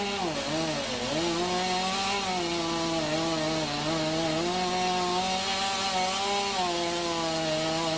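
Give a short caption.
Two-stroke chainsaw running at high revs the whole time, its pitch wavering and dipping briefly under load as it cuts wood.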